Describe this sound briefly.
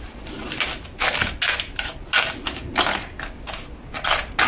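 Toothbrush bristles scrubbing silver watch case parts in a white cleaning powder.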